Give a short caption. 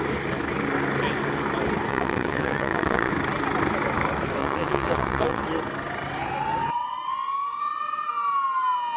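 AgustaWestland AW109 air ambulance helicopter, its rotor and twin turbine engines running steadily with slow swells as it hovers in and lands.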